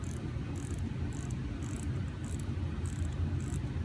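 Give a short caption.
Hand-winding the crown of a Hamilton Khaki mechanical watch.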